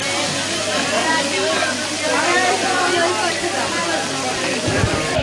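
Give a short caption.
Pieces of cod frying in oil in a frying pan on an induction hob.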